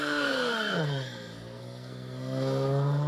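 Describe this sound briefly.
Holden VZ Commodore V6 revving hard while skidding, the engine pitch climbing and dropping several times as the throttle is worked. The tyres squeal in two spells as they spin.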